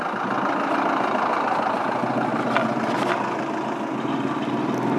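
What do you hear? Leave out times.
Motorcycle running on the road.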